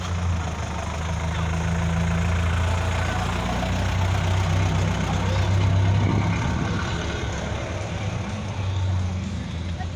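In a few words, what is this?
car engine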